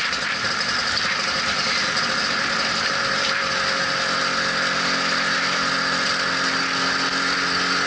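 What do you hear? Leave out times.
Lambretta SX 200 scooter's two-stroke single-cylinder engine running while cruising, its pitch easing and rising a little now and then with the throttle.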